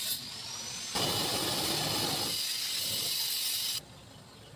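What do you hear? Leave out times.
Gas blowtorch flame hissing steadily as it heats and melts a plastic car bumper to embed metal mesh repair patches.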